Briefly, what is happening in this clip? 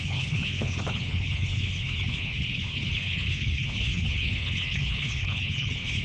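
A flock of tens of thousands of young broiler chickens peeping without pause, a dense chorus of short, high, falling chirps, over a steady low hum of the house's ventilation fans.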